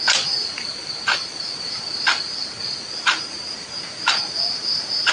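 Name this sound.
wall clock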